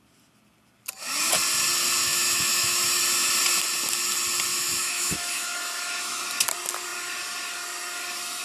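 Vacuum cleaner starting up about a second in, its motor winding up to a steady whine. It runs with a few knocks over it, then cuts off abruptly near the end.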